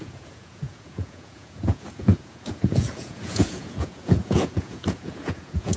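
Irregular soft bumps and rustling close to the microphone, starting about two seconds in, as a dog moves against the phone and the bedding around it.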